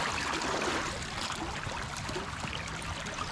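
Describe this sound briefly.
Shallow creek water sloshing and splashing around boots wading in it, with short splashes over the creek's steady rush.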